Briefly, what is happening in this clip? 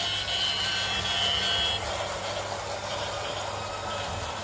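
Fenfa toy train set's locomotive motor whirring with a high whine and its wheels rattling along the plastic track.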